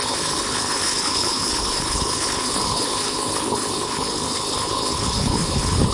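Air compressor running with a steady hum, feeding the pneumatic framing nailer. A few dull low knocks come near the end.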